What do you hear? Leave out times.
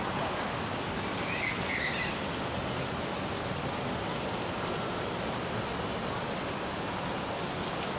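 Steady rushing and splashing of water from a large fountain.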